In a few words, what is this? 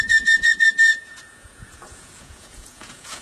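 whistling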